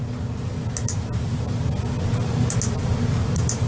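Computer mouse clicking three times, each click a quick double tick, over a faint low steady hum.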